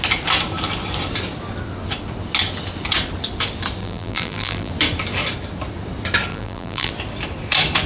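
Speed brace and socket spinning down the main bearing cap bolts on a bare V8 block: a dozen or so sharp, irregular metal clicks and ticks.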